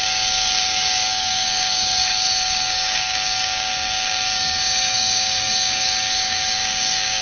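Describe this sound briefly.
Electric beard trimmer running steadily.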